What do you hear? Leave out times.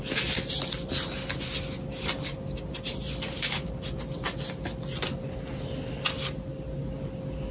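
Cardboard and paper packaging of a glass screen-protector kit being handled.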